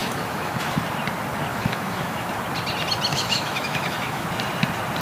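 Dogs' paws scuffling and padding on wood-chip ground as the dogs wrestle, heard as scattered light clicks and scuffs over a steady outdoor hiss. A brief high chirping comes in about halfway through.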